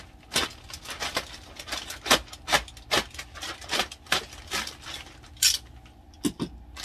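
Thin plastic bag being worked open at the top of a studio monitor: irregular crinkles and snaps of plastic. Near the end it turns to a continuous rustle as the bag is pulled down.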